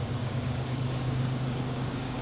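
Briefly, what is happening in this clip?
MBTA HSP46 diesel-electric locomotive powering up as it departs, pushing its commuter train from the rear.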